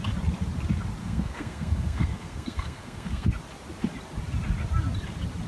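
A horse's hoofbeats on the sand footing of a dressage arena, faint and muffled under a low rumble. One sharp knock stands out about three seconds in.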